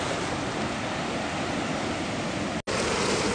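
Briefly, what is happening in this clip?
Ocean surf washing against rocks, mixed with wind buffeting the microphone.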